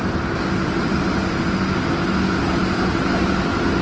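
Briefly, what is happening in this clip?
Distant train approaching along the line: a steady low rumble and hum that slowly grows louder.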